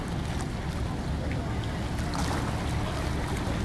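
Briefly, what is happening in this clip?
A ship's engine running steadily as a low hum as the barque passes under power with its sails furled, with wind on the microphone and faint voices of onlookers.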